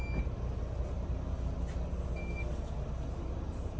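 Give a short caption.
Ride noise heard inside a double-decker bus on the move: a steady low engine and road rumble with a faint hum.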